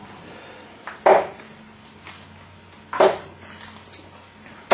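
Three steel-tip darts striking a bristle dartboard one after another, each a sharp thud about two seconds apart, the first the loudest: one player's three-dart throw.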